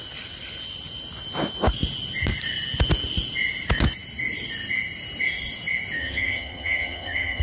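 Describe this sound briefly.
Tropical forest insects.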